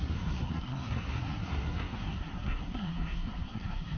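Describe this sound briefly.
Steam locomotive hauling a train of coaches past.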